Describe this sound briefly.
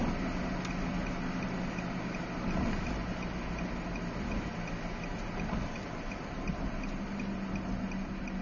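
Inside a moving car: a steady engine hum with tyre and road noise.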